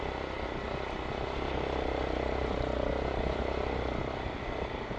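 Hero XPulse 200 motorcycle's single-cylinder engine running steadily under way on a gravel track, with a mix of road and wind noise.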